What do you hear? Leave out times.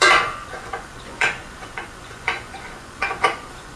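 Metal parts of a Crest ceiling fan clinking and clicking as they are handled during removal: about a dozen irregular sharp clinks, some with a short metallic ring.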